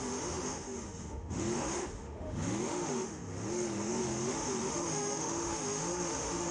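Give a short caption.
Dirt late model race car's V8 engine heard from inside the cockpit, revving up and dropping off again and again as the car runs laps, with a steady high whine on top.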